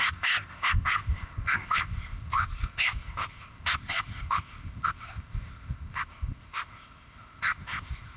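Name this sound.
dog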